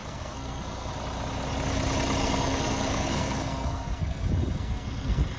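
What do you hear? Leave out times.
Scania R450's 13-litre six-cylinder diesel idling steadily.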